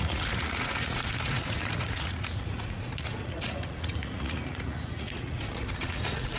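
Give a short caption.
Clear plastic parts bag crinkling and rustling as it is handled, with small scattered clicks.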